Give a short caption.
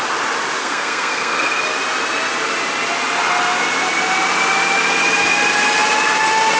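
Newag Impuls 31WE-001 electric multiple unit passing along the platform, its motor whine rising in pitch as it comes close.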